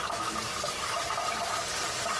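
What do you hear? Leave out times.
Kitchen tap running in a steady stream onto a plate, the water splashing as a budgie bathes under it.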